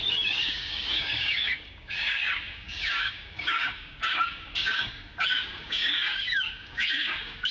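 Young southern pig-tailed macaque screaming in a tantrum: one long high-pitched shriek, then a string of shorter screams about once or twice a second, some sliding in pitch. It is upset and angry after falling from a rock.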